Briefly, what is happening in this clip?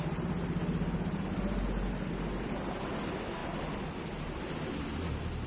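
Street traffic noise.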